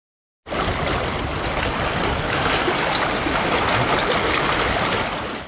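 Bay water washing and splashing over shoreline rocks, with wind rumbling on the microphone. It starts suddenly less than a second in and fades out near the end.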